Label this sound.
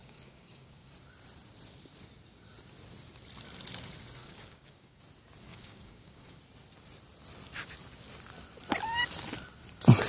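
insect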